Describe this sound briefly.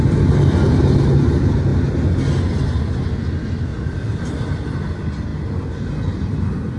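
Norfolk Southern double-stack intermodal freight train's loaded well cars rolling past close by.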